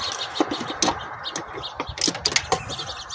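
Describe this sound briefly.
Irregular metal clicks and clinks of a hand ratchet and socket being worked on an engine bolt.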